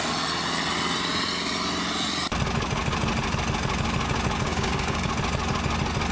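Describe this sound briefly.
Antique farm tractor engines working under load pulling a weight sled, heard in several cut-together stretches.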